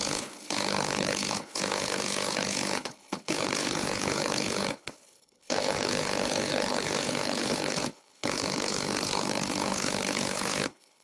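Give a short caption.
Dillon Aero M134D six-barrel electric minigun firing 7.62 mm rounds in a string of long bursts with short breaks between them. Each burst is a continuous buzzing burr from its very high rate of fire.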